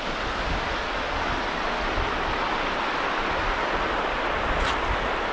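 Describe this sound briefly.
Buffalo River water rushing steadily over a shallow rocky riffle.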